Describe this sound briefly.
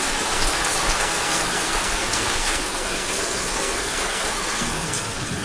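Shower spray running steadily, water hitting the floor of a glass-doored shower stall; it comes on abruptly.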